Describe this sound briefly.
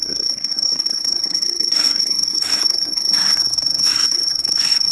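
Homemade epoxy-granite CNC mini mill face-milling a mild steel plate.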